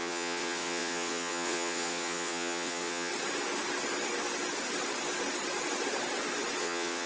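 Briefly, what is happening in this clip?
MISSILECNC M5S flatbed CNC cutter with an oscillating knife running while it cuts shapes from a sheet. A steady, even, blower-like noise with a faint low hum that holds without a break.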